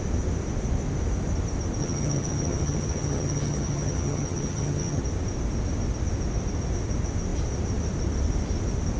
Lagoinha do Leste, Florianópolis, Santa Catarina, Brazil - Camping Night Sound from Lagoinha do Leste beach
Right before a stormy night comes, I recorded this sound while layed down to sleep, it was calm and quiet.
recorded with a ZoomH1
Região Sul, Brasil